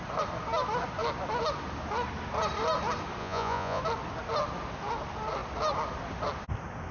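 A flock of Canada geese honking: many short, overlapping honks in quick succession, with a brief break about six and a half seconds in.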